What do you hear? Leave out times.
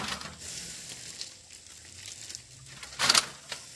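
Scattered sharp knocks and thuds at irregular intervals, with fainter rustling and scraping between them.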